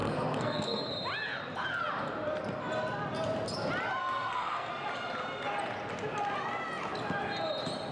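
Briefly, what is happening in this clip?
Basketball being dribbled on a hardwood gym floor, amid voices of players and onlookers, all echoing in a large indoor hall.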